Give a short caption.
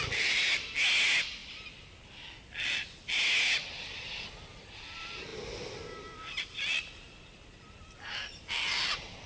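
Parrot squawking in short harsh bursts, in clusters of two to five at a time, with quieter low calls between the clusters.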